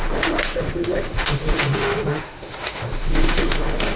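Indistinct off-microphone conversation among a few people in a meeting room, with a few short clicks in the first half and a lull in the talk past the middle.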